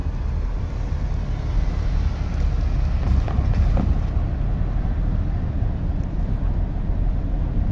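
Diesel switcher locomotive's engine rumbling as it rolls slowly toward the listener, getting a little louder about one and a half seconds in, with wind buffeting the microphone.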